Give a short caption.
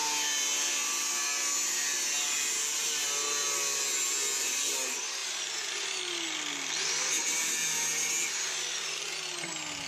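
Corded angle grinder cutting and grinding rusted steel sheet metal, its whine dipping and rising again several times as the disc is pressed into the metal and eased off, while the rot is cut out of a truck's cab corner.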